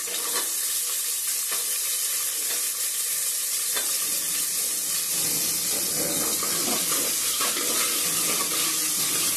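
Chopped onions sizzling steadily in hot oil in an aluminium pressure cooker, stirred with a steel ladle that clicks and scrapes against the pot.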